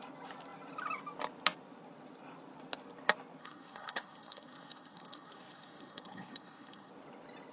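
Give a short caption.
Wooden popsicle sticks being handled and fitted into a small glued stick box, making light taps and scratches with a few sharper clicks.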